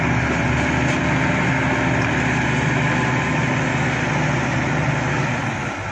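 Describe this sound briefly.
Shantui SD16 crawler bulldozer's diesel engine running steadily under working load as the dozer moves earth.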